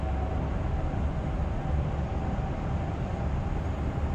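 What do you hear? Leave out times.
Cabin driving noise of a Hyundai Staria Lounge with the 2.2-litre diesel, cruising at about 80 km/h through a road tunnel: a steady low rumble of tyres, engine and wind, with a faint steady hum above it.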